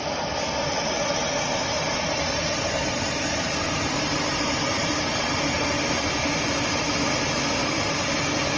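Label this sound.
jet turbine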